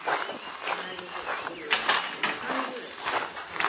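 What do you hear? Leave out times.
Footsteps of people walking, many irregular short scuffs and steps, with voices talking in the background.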